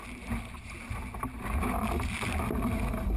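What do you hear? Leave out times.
A small sailing dinghy under way in a breeze: wind buffeting the boat-mounted microphone in gusts over the hiss of water along the hull, with occasional knocks.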